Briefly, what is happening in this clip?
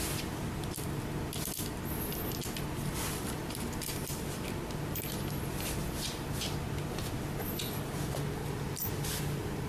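Scattered small clicks and taps of hands handling metal washers and locking nuts, tightening them by hand onto the bolts of a wicker chair frame, over a steady low hum.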